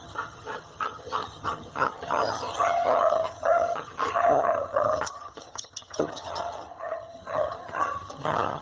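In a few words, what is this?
dog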